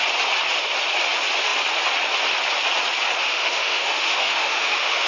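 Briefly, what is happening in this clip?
Mountain stream rushing over rocks and white water, a steady hiss-like roar that holds at one level.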